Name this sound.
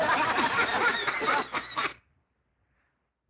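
laughter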